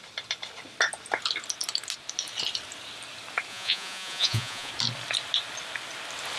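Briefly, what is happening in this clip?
Battered cod deep-frying in hot oil, crackling and sizzling with many small pops.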